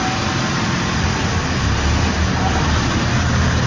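A steady low mechanical hum with no distinct events.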